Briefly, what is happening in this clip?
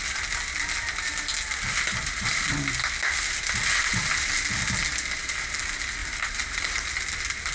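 Cooked rice sizzling as it fries in a pan, a steady hiss, while more rice is scraped in from a plate.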